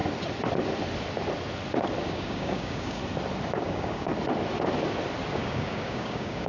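Daytime fireworks going off: sharp bangs at irregular intervals, several in quick succession about three and a half to four and a half seconds in.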